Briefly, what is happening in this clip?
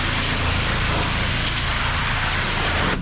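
Pressure-washer wand spraying a high-pressure jet of water onto the algae-covered lower panel of a screen enclosure, a steady loud hiss with a low hum underneath.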